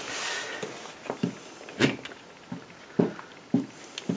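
Irregular light clicks and knocks, about eight or nine in a few seconds, from a vintage Tamiya Blackfoot RC truck's plastic chassis and wheels being handled and turned over on a workbench.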